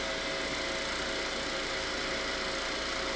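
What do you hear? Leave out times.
Refrigerant recovery machine running steadily, with a low hum and a faint even whine, as it draws the refrigerant out of the sealed system through the gauge hoses.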